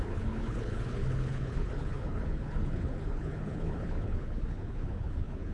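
Street ambience dominated by a garbage truck's engine running steadily, a low rumble with a faint hum under a hiss of street noise.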